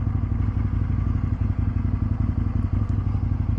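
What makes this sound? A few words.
motorcycle engine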